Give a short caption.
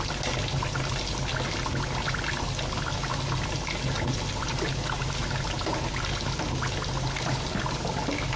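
Whole quail and potato chips deep-frying in two pots of hot oil: steady bubbling and crackling of the oil over a low hum.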